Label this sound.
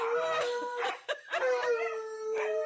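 dog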